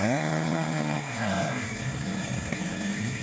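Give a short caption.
Two-stroke chainsaw cutting into the base of a dead standing tree.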